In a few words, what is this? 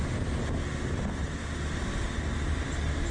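truck engine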